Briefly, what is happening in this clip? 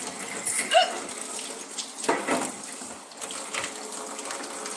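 A woman hiccuping repeatedly: about eight short, sharp hiccups at irregular intervals, some with a brief falling pitch, over a steady background hiss.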